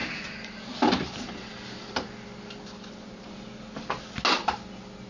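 A few sharp clicks and knocks of small objects being handled on a counter, the loudest near the end, over a steady low room hum.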